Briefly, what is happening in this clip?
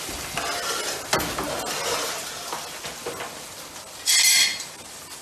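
A frying pan being handled on a gas hob: soft knocks and shuffling.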